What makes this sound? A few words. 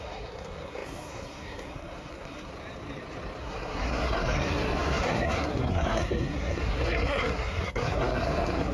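outdoor ambience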